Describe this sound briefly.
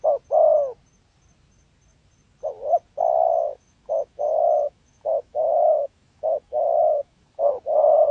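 Spotted dove giving its excited bowing coo ('gù').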